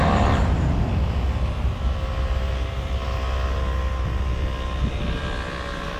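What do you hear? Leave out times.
Motor vehicle engines running and passing over a steady low rumble.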